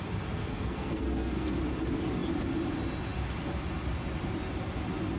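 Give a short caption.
Steady cabin noise inside a Boeing 747-400 on the ground, its Rolls-Royce engines running at idle.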